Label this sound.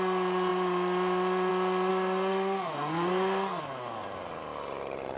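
chainsaw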